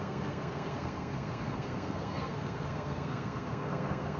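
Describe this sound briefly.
Engines running steadily: a low, droning hum with steady low tones.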